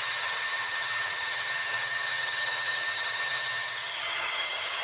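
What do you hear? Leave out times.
Jet airliner's engines whining steadily at low power.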